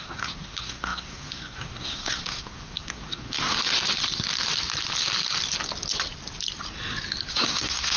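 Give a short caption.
Lay's potato chips being bitten and chewed up close.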